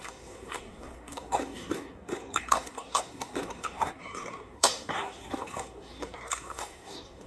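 Close-miked eating sounds: wet chewing and lip smacks from a mouthful of rice and sabzi eaten by hand, coming as irregular short clicks. A brief high squeaky note sounds about four seconds in.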